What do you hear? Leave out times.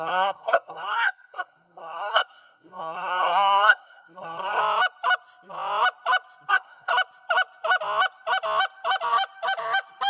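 Molt Gear Triumph goose call blown by hand, imitating Canada goose honks. A few longer honks open.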